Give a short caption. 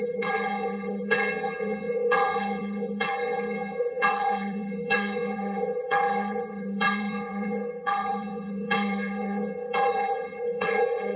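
A swinging 17th-century bronze church bell, tuned to G-sharp, ringing in full swing: its clapper strikes in a steady, even rhythm, and each strike rings on into the next, so the deep hum of the bell never drops out.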